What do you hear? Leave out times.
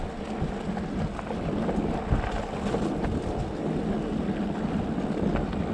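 Specialized Turbo Levo electric mountain bike rolling along a dirt and gravel trail: tyres crunching and the bike rattling over bumps, with wind rushing over the microphone.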